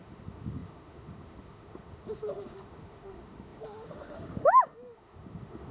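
A small child's short vocal sounds, rising into a brief high squeal just before the end as he is pulled over onto the grass, over faint wind on the microphone.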